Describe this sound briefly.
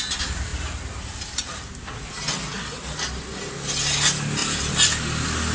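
Metal pizza peel scraping and clinking against the floor of a wood-fired brick oven.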